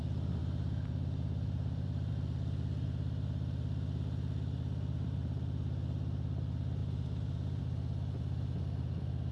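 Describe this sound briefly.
A touring motorcycle's engine running at a steady cruise, with wind and road noise.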